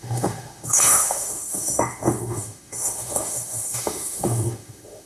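Hands tossing oiled acorn squash pieces in a stainless steel bowl: irregular soft knocks and rustles of the pieces against the metal, with a sharper knock about half a second in.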